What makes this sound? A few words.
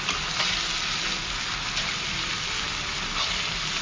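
frying onions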